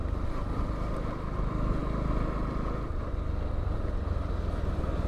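Motorcycle engine running at a steady pace while riding a rough dirt track, heard from the rider's seat along with wind and road noise.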